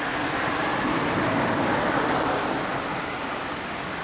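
Suzuki Katana motorcycle engine idling through a Moriwaki aftermarket exhaust, a steady running sound that grows slightly louder for a second or two in the middle.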